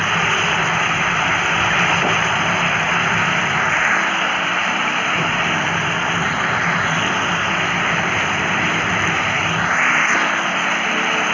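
Pok choy, green beans and carrots sizzling steadily in a wok, with a light tap about one and a half seconds in.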